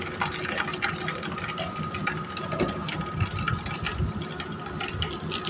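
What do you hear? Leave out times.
Chicken frying in a pan of hot oil, sizzling with many small crackles and pops. A steady electric hum runs underneath.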